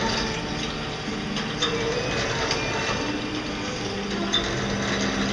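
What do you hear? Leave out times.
Sunmill JHV-550 vertical machining center cutting with its spindle turning slowly at about 200 rpm under roughly 30% load: a steady machining noise with several low tones that come and go, and scattered small clicks.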